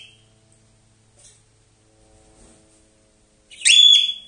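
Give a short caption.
Cockatiel giving five loud, short calls, each sweeping up in pitch.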